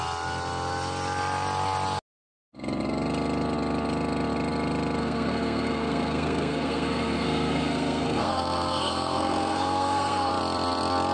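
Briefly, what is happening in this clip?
Backpack brush cutter's small petrol engine running steadily, its pitch wavering slightly as the circular blade cuts through grass and saplings.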